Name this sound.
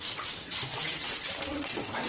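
knife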